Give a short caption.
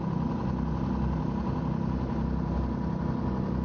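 A tugboat's diesel engine running steadily with a low, even drone while it pushes and turns the barge.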